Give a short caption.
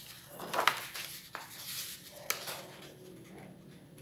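A sheet of black paper being folded and creased by hand: fingers rubbing and sliding along the folds in uneven rustling strokes.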